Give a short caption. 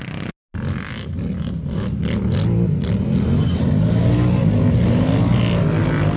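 Racing ATV (quad) engines revving, the pitch rising and falling as the throttle is worked.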